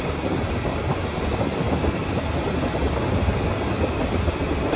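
Ford 3.5 EcoBoost twin-turbo V6 running steadily at raised revs, around 2,000 to 3,000 rpm, heard from inside the cab with the climate fan on max, while the freshly refilled cooling system is bled. It gets a little louder near the end.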